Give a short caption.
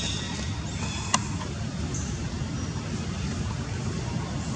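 Steady low outdoor rumble.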